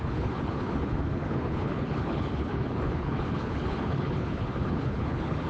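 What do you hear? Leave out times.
Claas Lexion 8600 combine harvesting standing corn with its corn header: a steady mechanical din from the engine and threshing machinery, with a faint high whine running through it.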